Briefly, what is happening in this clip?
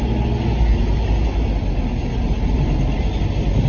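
Scania K230UB Omnilink bus's rough-sounding engine and ZF Ecomat automatic gearbox, heard from inside the saloon while the bus drives.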